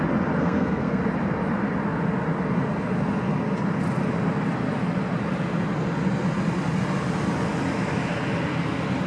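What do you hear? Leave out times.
Airbus A320-232's IAE V2500 turbofan engines at takeoff thrust as the jet passes and climbs away.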